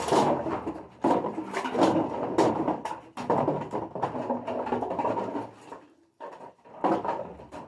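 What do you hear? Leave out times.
Empty plastic drink bottles crinkling, crackling and clattering as they are handled and pressed down into a large woven sack.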